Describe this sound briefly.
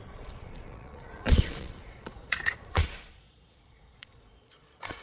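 A homemade match launcher built from a gas lighter firing: a string of sharp clicks and snaps.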